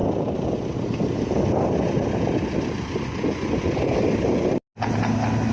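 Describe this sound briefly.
Wind buffeting the microphone. After a cut, a diesel engine runs at a steady, unchanging pitch, with scattered clicks and knocks over it.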